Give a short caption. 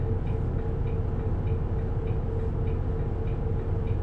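Cabin sound of a Volvo B7RLE city bus and its seven-litre six-cylinder diesel: the engine drones while the bus rolls and slows.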